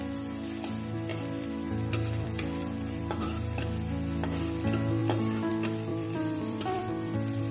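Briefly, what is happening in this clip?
Garlic and onion sizzling in hot oil in a metal wok. A metal spatula scrapes and clicks against the pan as they are stirred.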